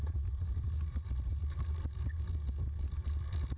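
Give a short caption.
Wind buffeting and trail rumble on a bike-mounted action camera as a mountain bike descends a dirt singletrack: a loud, steady low roar, with scattered clicks and rattles from the bike over bumps.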